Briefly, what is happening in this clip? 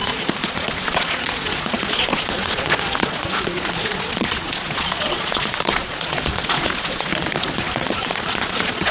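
Rain falling, with many individual drops striking close by as irregular clicks over a steady hiss.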